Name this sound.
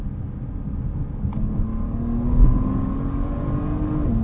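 car engine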